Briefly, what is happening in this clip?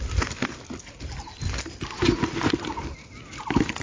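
Small live fish being picked by hand from a wet net and dropped into a plastic tub. The fish flap and patter against each other and the tub, amid many crisp clicks and rustles from the net and dry leaves.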